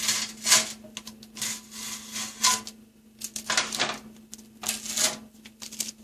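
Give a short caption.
Handling a microwave oven: knocks, clicks and scrapes of its metal casing as it is turned around on a wooden cabinet top.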